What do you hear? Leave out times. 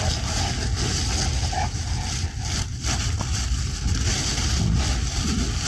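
Dogs wrestling and romping in dry fallen leaves: a steady rustling and crunching of leaves under their paws and bodies.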